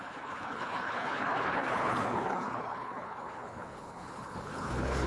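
A minivan driving past on a paved road: tyre and engine noise swells to a peak about halfway through, then fades. Near the end, a low engine hum from another car close by sets in.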